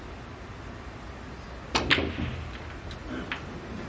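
Snooker shot: a cue tip strikes the cue ball about two seconds in, followed almost at once by a sharper click as the cue ball hits an object ball, then a few fainter clicks of balls knocking.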